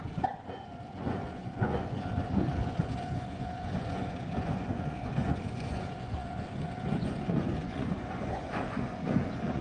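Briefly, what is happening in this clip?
Hankai Tramway 700-series tram running over street track and points, its wheels clicking over rail joints.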